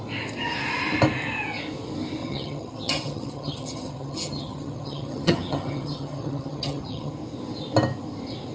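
A few light taps and clinks of kitchenware on a metal pan, as halved boiled eggs are set into an aluminium ring mould. Faint bird chirps sound in the background.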